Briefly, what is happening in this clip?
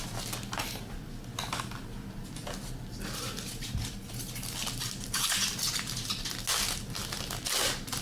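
Trading-card pack wrappers being torn open and crinkled by hand, in several irregular bursts of tearing and crackling.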